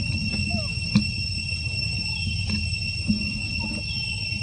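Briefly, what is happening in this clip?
Steady high-pitched insect drone of two even tones over a low rumble.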